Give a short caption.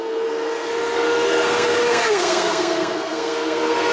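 Dallara GP3 race car's V6 engine accelerating at full throttle toward the listener, getting louder.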